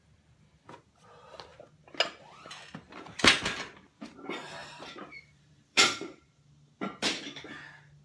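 A heavy plate-loaded dumbbell being set down after a set of preacher curls: one loud thud about three and a half seconds in, then two more hard knocks about six and seven seconds in.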